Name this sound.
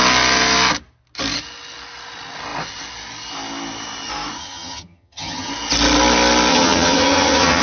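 impact driver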